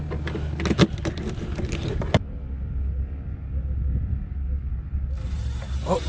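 A blue crab being cut up with a knife on a cooler lid: a run of sharp cracks and snaps of the shell, loudest about half a second in, over a steady low rumble. The sound then drops away for a few seconds before the rumble and a few clicks come back.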